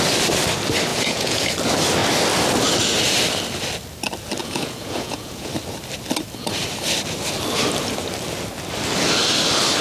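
Rustling of clothing and camping gear being handled, with a few sharp metallic clicks from a steel mug and stove. The loudest are a pair of clicks about six seconds in.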